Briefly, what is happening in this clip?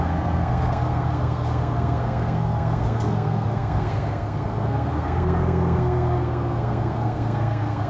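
The diesel engine and drivetrain of a New Flyer Xcelsior XD40 city bus, heard from inside the passenger cabin as the bus drives. The engine note falls back.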